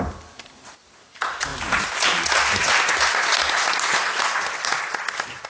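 Audience applauding. The clapping starts suddenly about one and a half seconds in, holds as a dense steady patter and begins to taper off near the end.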